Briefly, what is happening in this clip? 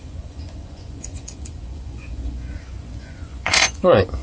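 Small metal clicks.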